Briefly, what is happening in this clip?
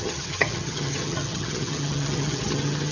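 Sliced onions frying in oil in a metal pan over low heat, a steady sizzle, while a spatula stirs them.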